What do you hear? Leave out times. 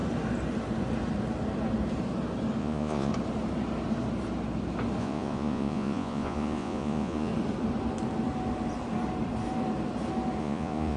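JCB 3DX Super backhoe loader's diesel engine running steadily under load while the backhoe arm digs and lifts earth.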